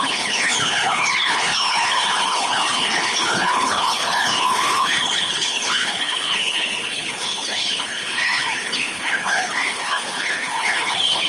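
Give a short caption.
A large flock of African grey parrots calling all at once, a dense mix of overlapping whistles and squawks.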